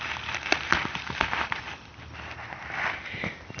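Woven plastic landscape fabric and drip irrigation hose being handled: soft crinkly rustling with a few sharp clicks about a second in, two of them loud and about half a second apart.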